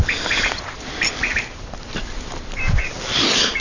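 Quail calling: short high notes in quick little groups of two or three, repeated several times. A dull thump comes right at the start, and a brief swish about three and a half seconds in.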